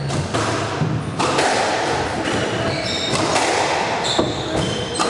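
Squash rally: a string of sharp knocks as the ball is struck by the rackets and hits the court walls, with short sneaker squeaks on the wooden floor in the middle, all echoing in the enclosed court.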